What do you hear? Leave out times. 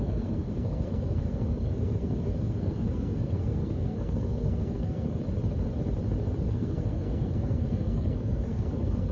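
Gas stove burner alight, its flame burning with a steady low rumble that does not change.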